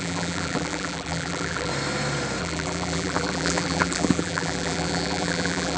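Mitsubishi L200 pickup's engine running at low revs as it crawls through a shallow rocky stream, over the steady rush of flowing water, with a few sharp clicks and knocks about three and a half seconds in.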